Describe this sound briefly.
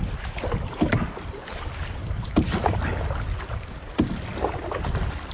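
Canoe paddles dipping and pulling through river water, with irregular splashes and drips off the blades, over a low rumble of wind on the microphone.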